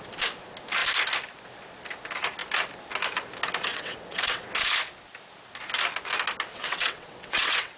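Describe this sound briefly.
Plastic Lego bricks clicking and clacking as the toy rifle's bolt is worked by hand: irregular sharp clicks.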